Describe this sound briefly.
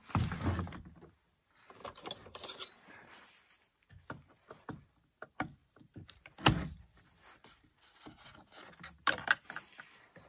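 Irregular thunks and knocks of gear being handled on a pickup truck's tailgate: a forestry helmet, a Stihl chainsaw and a plastic gas can are moved, opened and fitted with a pour spout while the saw is readied for refuelling. The saw is not running.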